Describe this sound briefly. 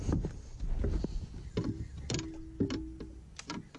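Clicks and knocks of a bass boat's livewell lid and latch being opened by hand, over a low wind rumble on the microphone, with two short, steady low hums among the knocks.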